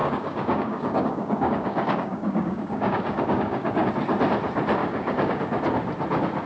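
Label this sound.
steam locomotive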